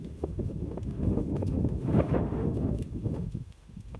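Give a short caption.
A large herd of goats on the move over dry ground: many hooves shuffling and clicking together in a dense, steady patter.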